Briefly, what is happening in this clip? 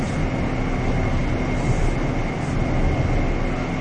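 Taipei Metro train running along surface track, heard from inside the passenger car: a steady rumble of wheels on rail with a steady humming tone over it.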